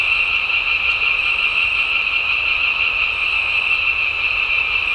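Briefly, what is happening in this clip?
Steady, dense night chorus of frogs and insects calling together without a break.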